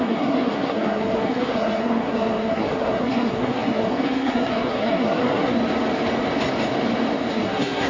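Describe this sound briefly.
JR Kyushu electric commuter train running past the station platform: a steady, loud rumble of wheels on rails, with some clicking over rail joints.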